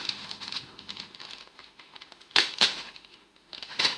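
Black plastic mailer bag crinkling and rustling as it is handled and cut at with a knife, with sharp crackles about two and a half seconds in and again near the end.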